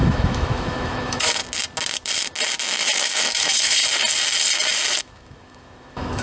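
Wire-feed (MIG) welder welding a steel bracket: a few short stuttering starts about a second in, then the arc runs steadily for about three seconds and stops abruptly.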